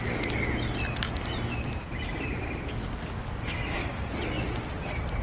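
Small birds chirping, with short trills about two seconds in and again near four seconds, over a steady low outdoor hum. There are a few faint clicks in the first second and a half.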